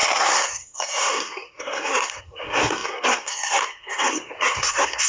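Matcha-powder-coated block ice being bitten and chewed: a long loud crunch as a big bite breaks off, then a run of crunching chews, two or three a second.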